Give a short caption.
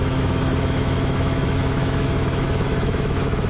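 Rotorway kit helicopter in level flight, its piston engine and rotors running at a steady drone with a strong low hum.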